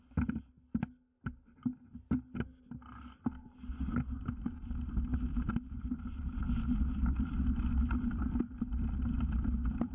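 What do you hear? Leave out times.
Mountain bike setting off.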